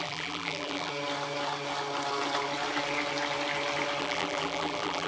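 Handheld stick blender switched on and running steadily, its motor humming with a bright whir as the blade mixes fragrance oil and mica into cold process soap batter in a plastic pitcher.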